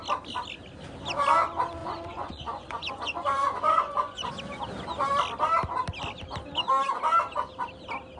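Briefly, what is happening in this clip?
A flock of five-week-old chicks peeping and calling nonstop, many short overlapping chirps, with a faint steady hum underneath.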